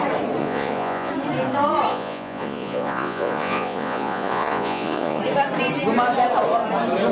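Several people talking at once: overlapping chatter of voices, with no clear single speaker.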